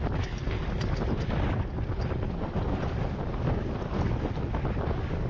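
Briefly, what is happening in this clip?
Wind buffeting a bike-mounted camera's microphone while a mountain bike rides down a dirt road, with the tyres rumbling and clattering over the rough surface.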